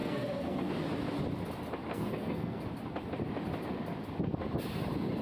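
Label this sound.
train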